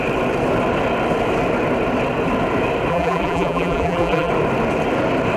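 Subway train running: a steady, even rumble and rattle with no let-up.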